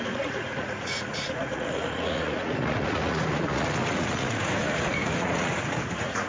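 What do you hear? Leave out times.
Diesel engine of a backhoe loader working under load as its bucket pushes over a wooden structure, with a couple of sharp knocks of breaking debris. Voices are heard in the background.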